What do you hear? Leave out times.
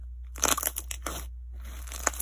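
Jelly slime with melamine-sponge 'peach flesh' pieces being squeezed and kneaded by hand: a quick run of crunchy, squishy crackles as the sponge pieces are crushed.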